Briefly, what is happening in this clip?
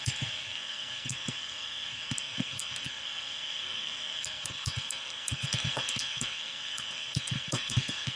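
Computer keyboard keys clicking faintly as code is typed.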